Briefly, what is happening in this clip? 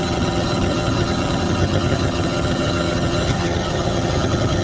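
Lancaster Pump 655 chainsaw's two-stroke engine running steadily on the bench.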